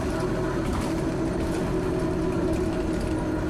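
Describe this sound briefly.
Scania OmniCity bus heard from inside the saloon while under way: a strong whine from its broken rear differential over the rumble of the Scania DC9 engine and the road.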